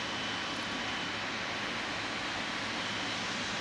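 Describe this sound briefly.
Boeing 777 freighter's GE90 jet engines running at taxi idle as the aircraft rolls slowly in: a steady roar with a thin, constant high whine.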